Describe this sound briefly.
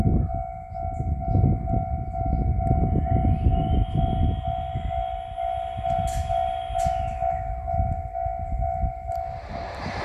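Railway level-crossing alarm ringing with a steady pitched tone over a low rumble.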